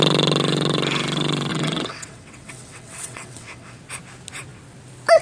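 Baby making a long, low, rough grunt that lasts about two and a half seconds and sags slightly in pitch. A short, high squeak follows near the end.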